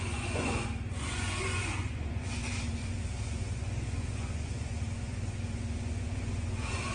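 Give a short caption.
Haas VF-3SS CNC vertical mill drilling and tapping M6x1.0 holes under flood coolant: a steady machine hum with the spray of coolant.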